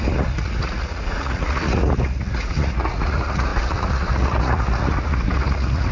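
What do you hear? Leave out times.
Wind rushing over an action camera's microphone while a mountain bike descends a dirt trail at speed, with the tyres rolling on the dirt and occasional knocks from the bike over bumps.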